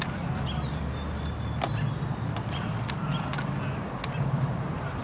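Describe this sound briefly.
Steller's jay picking through a steel bowl of in-shell peanuts: sharp, dry clicks and clatters of peanut shells knocking together and against the bowl, scattered irregularly.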